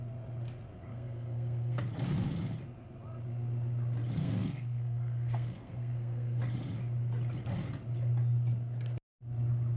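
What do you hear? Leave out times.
Industrial sewing machine topstitching.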